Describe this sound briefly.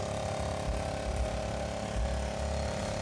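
Horizontal single-cylinder diesel engine of a homemade mini cargo tractor running steadily as the loaded vehicle drives along, with a low, even chugging.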